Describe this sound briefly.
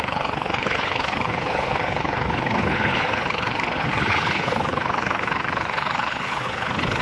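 Eurocopter AS365 Dauphin helicopter running steadily as it hovers low and sets down, its twin turbines and rotors making a continuous loud noise over a high turbine whine.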